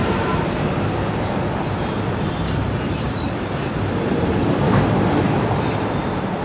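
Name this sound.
traffic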